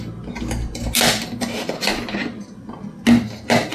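Sharp plastic clicks and snaps as the clip-held halves of a small IP camera's plastic ball housing are pried apart with tweezers. There are several separate clicks, the first about a second in, then three close together near the end.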